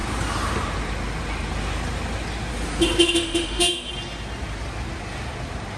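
Pickup truck engine running, then one short horn toot about two and a half seconds in as the new truck pulls away; the engine rumble eases off after the toot.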